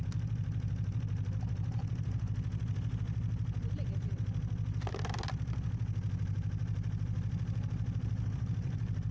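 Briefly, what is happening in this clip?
Snowmobile engine running at a steady pitch throughout.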